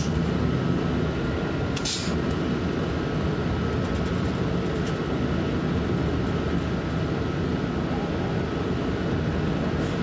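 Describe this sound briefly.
Cab of an SNCF BB 27300 electric locomotive running at speed: a steady low rumble of wheels on rail with a thin steady whine over it. A few brief sharp clicks cut through it.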